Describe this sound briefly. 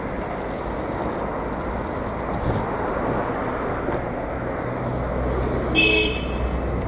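Car horn honking.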